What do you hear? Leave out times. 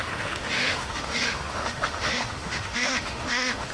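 A large flock of domestic ducks quacking and chattering continuously, many birds calling over one another.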